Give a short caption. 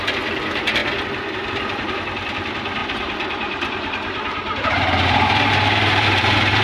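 Honda motorcycle engine pulling a sidecar, running under way, its sound growing louder and quieter in turns as it is ridden.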